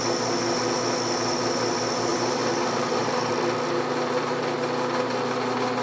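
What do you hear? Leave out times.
Bridgeport milling machine running, its half-inch end mill cutting a step into a metal vise jaw.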